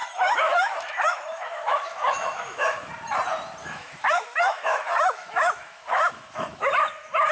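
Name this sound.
dog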